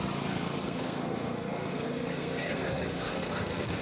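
Rain-swollen river in flood rushing past, a steady rushing noise, with faint voices of people in the background.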